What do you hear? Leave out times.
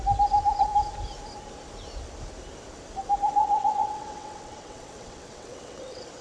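Owls hooting over the steady rush of a shallow river running through rocks.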